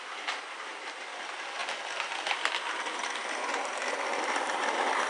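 Model Class 57 locomotive running along model railway track: a steady rattling hiss of wheels and small motor with scattered faint clicks, slowly growing louder as it comes nearer.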